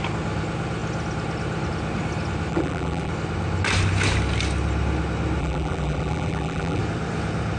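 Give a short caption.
A bucket truck's engine idling steadily.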